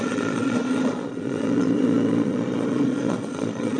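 Motorcycle engines running as the bikes ride off past, a steady engine note that cuts off suddenly near the end.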